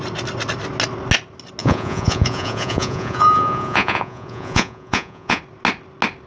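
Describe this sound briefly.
Hammer striking a red-hot axe head on an anvil, hot-forging the dull axe's bit. After a few scattered knocks over a steady hum and hiss.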